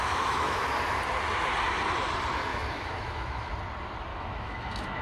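Boeing 737 twin jet engines running steadily as the airliner rolls along the runway, a steady jet roar with a low rumble underneath.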